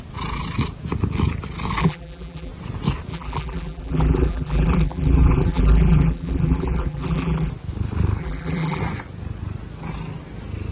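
A tabby cat purring steadily and faintly as it is stroked under the chin, a sign that it is enjoying the petting. The purr swells louder in the middle.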